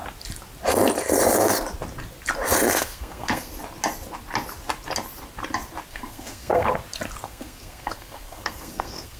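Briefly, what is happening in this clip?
Close-miked eating: cream-sauced spaghetti slurped in several short, loud bursts, with soft chewing and small mouth clicks between.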